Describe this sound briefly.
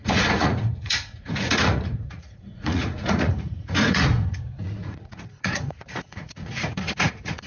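Hand sheet-metal crimping tool squeezing the tabs of a furnace filter rack: a run of irregular clicks and short scraping handling noises.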